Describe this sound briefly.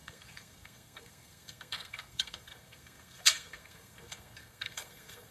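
Scattered light clicks and taps over a low steady hum.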